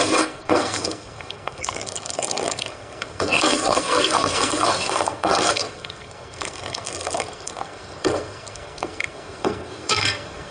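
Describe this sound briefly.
A spoon stirring melted jaggery syrup in a metal pan, scraping against the pan in two longer spells, with a few sharp clinks of metal on metal in the later part.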